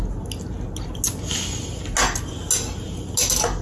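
Spoons and forks clinking and scraping against plates during a meal: a handful of short, light clinks, the loudest a little after two seconds in.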